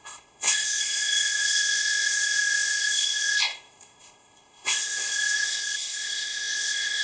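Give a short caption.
DR-737 pneumatic die grinder: a few light clicks.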